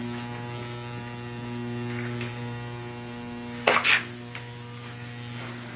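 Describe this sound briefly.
Steady low electrical hum with evenly spaced overtones, the background hum of a starship interior.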